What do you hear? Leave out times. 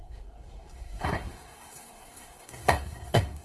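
Knocks and clinks of kitchenware around a cast-iron pan as a round of dough is laid in and pressed: a few single knocks.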